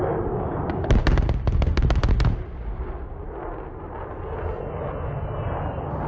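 Air show ground pyrotechnics detonating: a rapid string of about ten sharp bangs over about a second and a half, set off with a fireball explosion, followed by a low rumble.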